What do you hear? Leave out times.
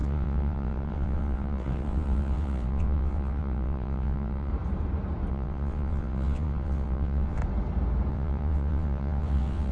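Road vehicle driving at steady speed, heard from inside the cab: a continuous low engine and road drone.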